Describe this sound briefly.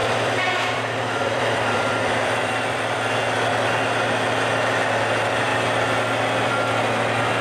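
Tigercat wheeled feller buncher's diesel engine running steadily as the machine fells and bunches bamboo stems.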